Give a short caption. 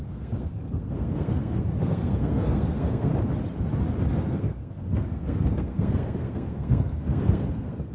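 Wind buffeting the microphone: a loud, low, gusty rumble that swells and eases.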